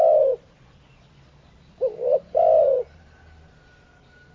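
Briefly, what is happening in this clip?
Male spotted dove (tekukur) in breeding condition cooing: a short phrase of a few quick notes ending in a fuller coo.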